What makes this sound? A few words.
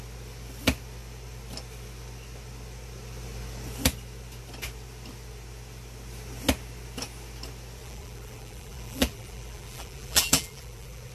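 foot pump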